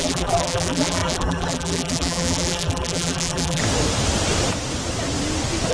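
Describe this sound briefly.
Small hydroelectric turbine and generator running: a steady rushing noise of water driving the turbine through its penstock, with a low hum underneath.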